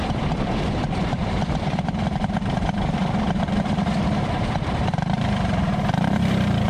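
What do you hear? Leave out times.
Onboard sound of a winged dirt-track racing car's engine running hard at speed, loud and continuous.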